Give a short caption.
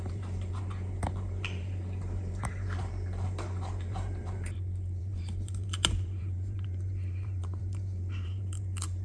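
A baby macaque biting and chewing a raw cucumber, giving many small, quick clicks, over a steady low hum.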